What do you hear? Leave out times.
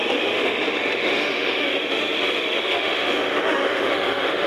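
Komatsu D155A bulldozer's diesel engine running steadily under load as it pushes soil.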